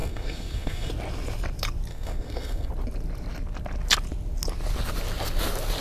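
Close-up chewing of a mouthful of romaine lettuce wrap, with a few sharp crisp crunches. Near the end a paper napkin rustles softly against the mouth.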